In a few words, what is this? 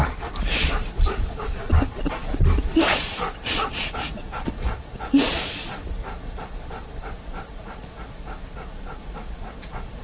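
dog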